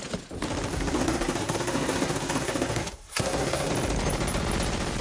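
Rapid automatic gunfire in two long bursts, broken by a short pause about three seconds in.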